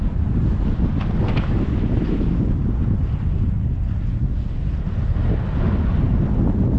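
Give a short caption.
Wind buffeting the microphone of a skier moving downhill.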